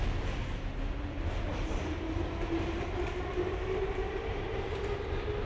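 Inside a Soviet-built 81-717-type metro car in motion: a heavy rumble of wheels on rail, with the traction motors' whine rising steadily in pitch as the train gathers speed.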